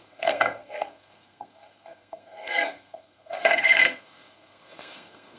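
Steel wheel spacers and axle clinking and scraping as they are slid off a motorcycle's front axle and set down, a few short metallic clinks, the two loudest about two and a half and three and a half seconds in, ringing briefly.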